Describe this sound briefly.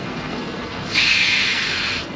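A semi truck and flatbed trailer rolling slowly, with the steady noise of its running diesel engine and tyres.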